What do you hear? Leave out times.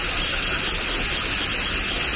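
Insects keep up a steady high-pitched drone.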